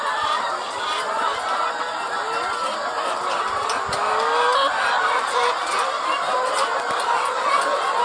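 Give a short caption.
A flock of caged brown laying hens clucking and calling over one another in a steady, dense chorus.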